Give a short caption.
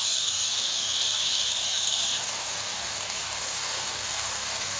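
Fiat 480 tractor's three-cylinder diesel running steadily, driving a tractor-mounted reaper that cuts standing maize and sorghum fodder, with a high-pitched whine over the engine.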